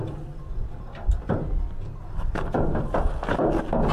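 Irregular knocks and clunks from a small trailer being opened to unload sheep.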